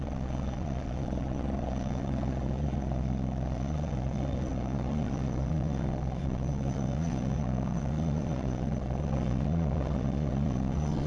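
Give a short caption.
Australian Army ARH Tiger helicopters running on the ground with rotors turning: a steady low drone from the rotors and twin turboshaft engines, with a thin high turbine whine.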